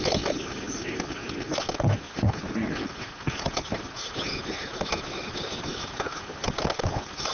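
Computer mouse clicking: a scattered series of sharp clicks, some in quick pairs or little clusters, with a couple of duller knocks about one and a half and two seconds in.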